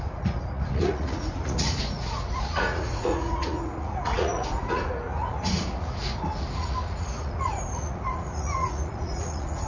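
A litter of Rottweiler puppies whining and yipping in many short, high calls, with a few sharp knocks among them.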